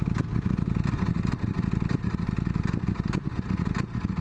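Sport bike engine idling at a standstill, a fast, even pulsing throb, with a few sharp clicks scattered through it.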